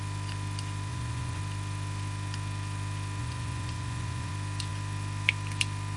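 Small scattered ticks and clicks of a screwdriver turning the screws of a chainsaw carburettor being put back together, with two sharper clicks near the end, over a steady low hum.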